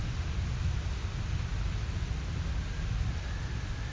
Soundscapes > Nature
20250906 06h36 Gergueil Garden ambience DJI single
Subject : Ambience recording from a garden in Gergueil. Recorded from under a wheel barrow. Date YMD : 2025 September 06 at 06h36 Location : Gergueil 21410 Bourgogne-Franche-Comte Côte-d'Or France Hardware : Dji Mic 3 internal recording. Weather : Processing : Trimmed and normalised in Audacity.
mic3, rural, Omni, Dji-Mic3, garden, Bourgogne, Bourgogne-Franche-Comte, country-side, Cote-dOr, 21410, Gergueil, Dji, countryside, outdoor, France, Night